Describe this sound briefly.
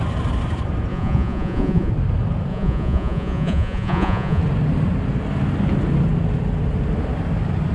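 A vehicle engine running over a steady low rushing noise, its hum wavering up and down in pitch.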